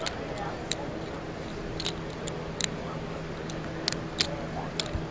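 Poker chips clicking as they are handled at the table: scattered sharp clicks, several a second and irregular, over a faint murmur from the crowd and a steady low hum.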